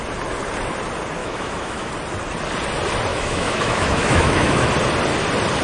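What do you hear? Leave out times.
Small waves washing up and draining back on a sandy beach, the surf swelling and easing.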